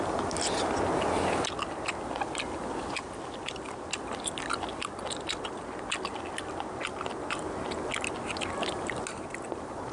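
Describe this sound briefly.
Close-up chewing of sliced raw skate (hongeo), with many small sharp crunches from its cartilage, over a steady low background rumble.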